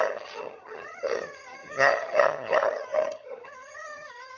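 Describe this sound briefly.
Young bulldog puppies, their eyes just opening, whining and squealing: a run of wavering high cries and short yelps.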